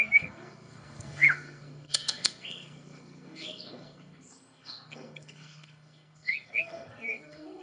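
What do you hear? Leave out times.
Sooty-headed bulbul (kutilang) giving short, rising chirps and whistled notes in scattered runs.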